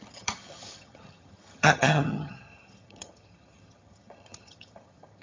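A short vocal sound, like a throat clearing, about two seconds in. After it comes faint pencil scratching on a stencilled board.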